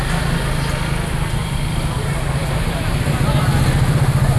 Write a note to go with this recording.
Walking through the traditional fair parade, Traffic Sound, Binaural recordings, Sony PCM D50